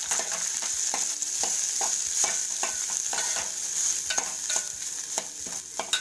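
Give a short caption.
Cooked rice being stirred with a spoon into sautéed curry leaves in a hot stainless-steel pan: a steady sizzle with irregular scrapes and knocks of the spoon against the pan.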